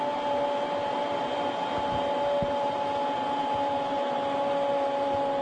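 Large stadium crowd cheering a goal, with a sustained two-note tone starting just after the beginning and holding steady.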